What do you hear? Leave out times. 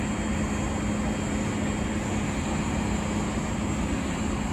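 A train running, a steady rumble with a constant low hum.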